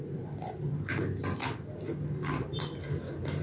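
Close-miked chewing of ripe mango: a run of soft, wet mouth clicks and smacks, clustered in two short bursts, over a low steady hum.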